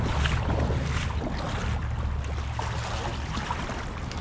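Steady low wind rumble on the microphone over the wash of river water.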